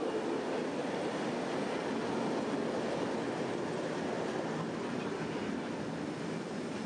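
A train rolling past close by, first its vintage passenger carriages and then diesel locomotive 4520 on the end. The wheels make a steady rumble and clatter on the rails.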